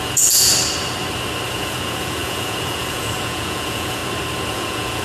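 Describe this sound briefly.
Steady mechanical hum of an indoor pool room, with a faint high whine.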